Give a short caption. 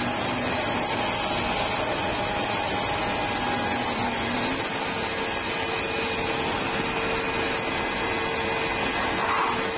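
Falcon CNC lathe and its automatic part loader running with a steady machine drone and several constant tones.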